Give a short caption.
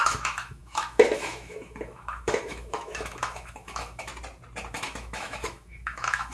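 Irregular rustling, scraping and clicking as a cardboard box of baking soda is handled and a metal spoon scoops from it.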